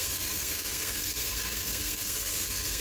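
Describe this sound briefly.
Steady hiss of steam escaping from an Instant Pot's vent, even and unchanging throughout.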